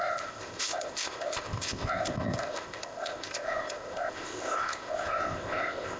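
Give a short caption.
Socket ratchet clicking in quick runs as a spark plug is turned through a long extension in the plug well.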